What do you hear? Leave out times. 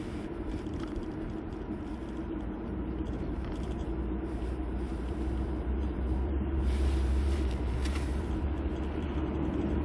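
Car cabin noise at expressway speed: a steady low rumble of tyres and engine heard from inside the moving car.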